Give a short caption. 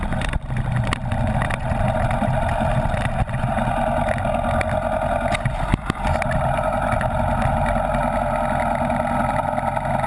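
Dirt bike engine running as the motocross bike is ridden, heard from a camera mounted on its front fender, mixed with a steady rush of noise. A few knocks come first.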